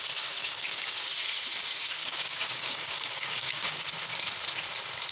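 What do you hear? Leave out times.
Marinated chicken pieces going one by one into well-heated oil in a karahi, sizzling loudly as they deep-fry.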